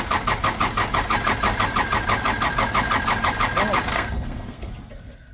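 Starter motor cranking a Toyota Dyna's diesel engine in a quick, even rhythm without it firing, then stopping about four seconds in. It is being cranked to push diesel up from the freshly rebuilt injection pump to the open injector lines while there is still air in the fuel system.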